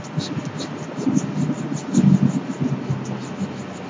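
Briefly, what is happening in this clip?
Pencil shading on paper.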